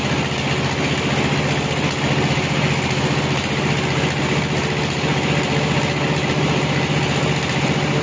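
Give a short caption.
Band sawmill sawing lengthwise through a large hollow log: a loud, steady machine drone with a strong low hum.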